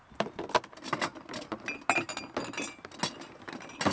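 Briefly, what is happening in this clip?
A storage box packed with drinks, coffee and tea things being lifted out, its contents clinking and knocking together.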